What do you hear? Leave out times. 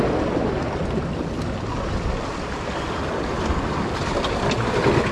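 Sea waves washing in along the shore, with wind on the microphone.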